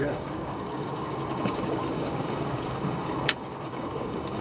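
Steady low hum of a Yamaha 150 outboard motor running at idle, under a bed of wind and water noise, with one sharp click about three and a half seconds in.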